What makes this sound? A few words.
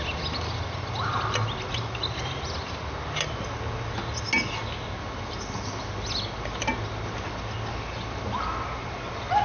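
oil can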